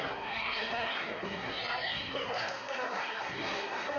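Live basketball in a gym: a ball dribbled on the hardwood court, sneakers squeaking in short high squeals, and players and spectators calling out, all echoing in the large hall.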